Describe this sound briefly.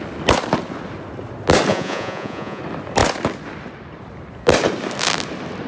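Legend 'Bumble Bee' 500 g eight-shot firework cake firing: a string of sharp bangs, each with a short echoing tail.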